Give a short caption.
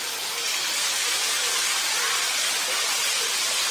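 A steady, even hiss of background noise with no distinct event standing out.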